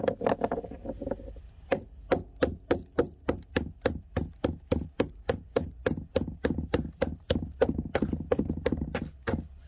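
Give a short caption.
A sheet of ice frozen in an orange tub being struck and broken up.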